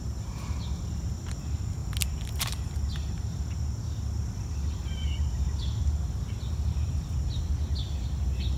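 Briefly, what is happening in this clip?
Outdoor summer ambience.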